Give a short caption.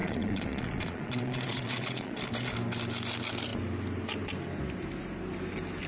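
Plastic masala packet crinkling as it is squeezed and shaken to empty the spice powder into a bowl.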